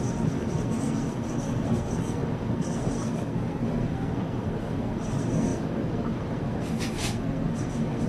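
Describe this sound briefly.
Marker pen squeaking on a whiteboard in a series of short handwriting strokes.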